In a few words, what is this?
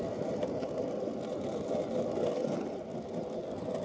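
wheels rolling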